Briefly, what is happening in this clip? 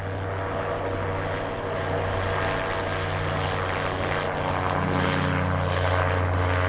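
Xenon gyrocopter's engine and pusher propeller running steadily in low flight, growing gradually louder as it comes closer.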